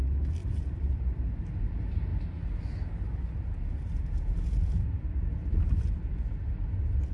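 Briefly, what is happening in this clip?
Steady low rumble of a motor vehicle in motion, heard from inside the cabin.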